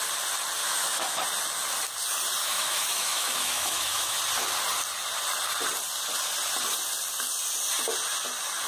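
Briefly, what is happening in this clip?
Raw chicken pieces sizzling in hot oil with onions in a pan, stirred with a wooden spatula that knocks and scrapes against the pan now and then.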